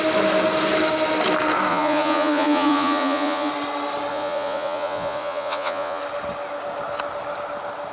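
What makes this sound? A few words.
model airplane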